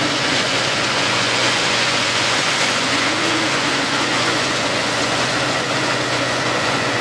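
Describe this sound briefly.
P&H 4100C electric rope shovel digging and swinging with a haul truck alongside: a steady, heavy machinery hum.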